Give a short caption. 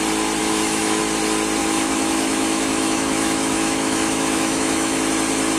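A motor or machine running steadily with a loud hum.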